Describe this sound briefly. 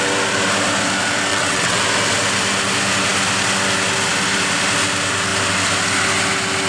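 Self-propelled hay mower with three Case IH RD163 disc mowers running steadily under its 500 hp John Deere diesel engine while cutting hay.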